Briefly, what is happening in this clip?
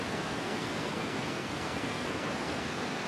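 Swollen, silt-laden river in flood, its fast turbulent water rushing with a loud, steady noise, broken briefly by three short silent gaps.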